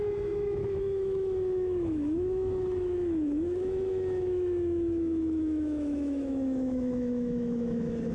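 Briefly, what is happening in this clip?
Kawasaki ZX-6R 636 inline-four racing engine running hard under a rushing haze of wind noise.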